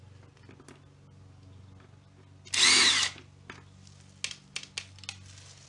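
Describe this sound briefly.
Cordless drill-driver with a JIS bit whirring in several short runs as it backs out the screws of a scooter's air-filter cover.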